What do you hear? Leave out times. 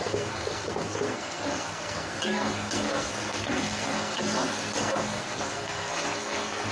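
Sliced onions sizzling steadily as they fry in oil in a metal kadai.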